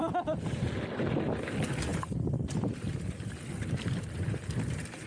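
Wind rushing over the action camera's microphone with a low, steady rumble from a mountain bike rolling over rough ground.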